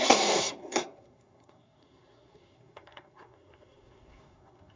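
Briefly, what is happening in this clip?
Hand-tool work on an air handler's sheet-metal cabinet while an electric heater kit is fitted: scattered clicks, knocks and scraping of metal parts and screws.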